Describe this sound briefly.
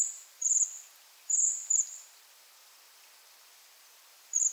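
Bohemian waxwings giving their high, thin trilling calls.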